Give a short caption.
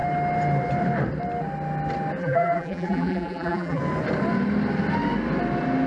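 Doosan 4.5-tonne forklift running, heard from its cab.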